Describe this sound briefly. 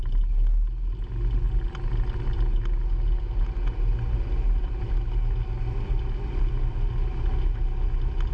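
Honda Pioneer 700-4 side-by-side's single-cylinder engine running as it drives a rough dirt trail, under a constant low rumble with frequent knocks and rattles from the bumps.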